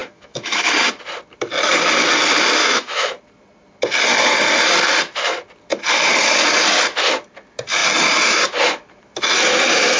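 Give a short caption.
Fine rasp grater filing down the rim of a baked tart shell: a long series of dry rasping strokes, some short and some longer, with brief pauses between them. A few faint clicks come first.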